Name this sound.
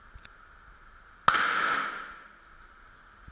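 revolver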